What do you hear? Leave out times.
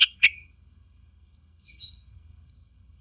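Yellow-vented bulbul (trucukan) singing.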